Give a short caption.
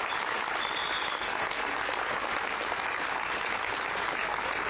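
Crowd applauding, a steady, dense clapping.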